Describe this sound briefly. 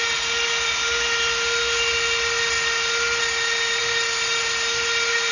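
Dremel rotary tool driving a flex-shaft handpiece, a carving bit grinding into wood with a steady high-pitched whine.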